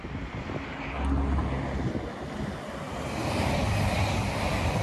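Express passenger train passing close by at speed: a low engine note from about a second in, then a rushing of wheels on rail that swells from about three seconds in as the coaches go by, with some wind on the microphone.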